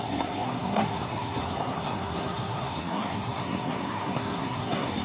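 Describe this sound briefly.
Night insects, crickets, trilling steadily in a high-pitched chorus.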